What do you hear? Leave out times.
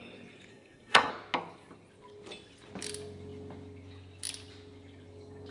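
Metal clinks and knocks as a dial indicator on its stand and hand tools are set against a crankshaft on a crankshaft grinding machine.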